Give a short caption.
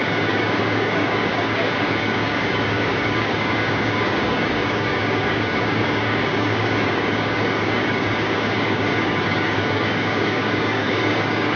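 Rice seed sorting machine running steadily: its motor and blower give a loud, unbroken mechanical hum.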